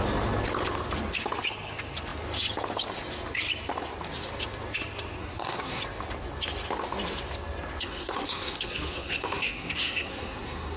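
Tennis rally on a hard court: sharp pops of racquet strikes and ball bounces about once a second, with short high sneaker squeaks in between, over a low crowd murmur.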